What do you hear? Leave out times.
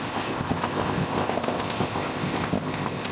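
Car driving on a loose gravel road: tyres crunching over the stones in a steady rush of noise, with a few sharp clicks of flicked stones, and wind buffeting the microphone.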